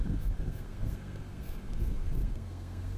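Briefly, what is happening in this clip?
Strong wind buffeting the microphone.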